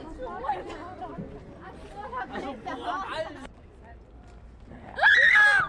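Passers-by talking and laughing, then a short, loud, high-pitched scream near the end, rising sharply at its start.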